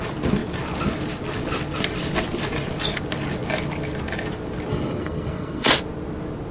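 Knife and fork cutting meat on a metal platter: a run of small clicks and scrapes from the cutlery, then one sharp clink about six seconds in, over a low steady hum.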